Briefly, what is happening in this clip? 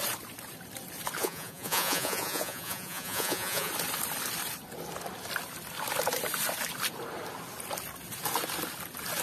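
Wet, grainy sand chunks crushed and crumbled by hand into a tub of water: crunching mixed with splashing and trickling as the crumbs pour in, in uneven bursts.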